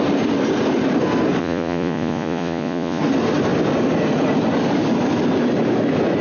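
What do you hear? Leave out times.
Boxcars and flatcars of a long freight train rolling past close by: steady, loud rumble and clatter of steel wheels on the rails.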